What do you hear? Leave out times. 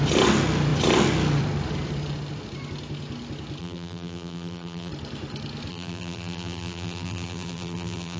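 A few clicks.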